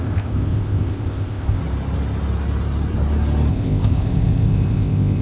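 A motor vehicle engine running with a steady low hum that grows louder from about three seconds in, then cuts off suddenly.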